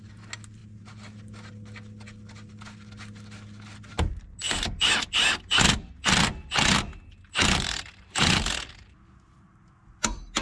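Cordless impact wrench running a nut down onto an outer tie rod end stud in about eight short bursts of hammering, after a stretch of steady low hum with faint ticking. A couple of sharp clicks near the end as a torque wrench is pulled on the nut.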